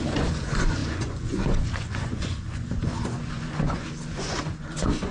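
Hikers' shoes stepping and scuffing on sandstone while scrambling up a rock slope: a few sharp footfalls about a second apart.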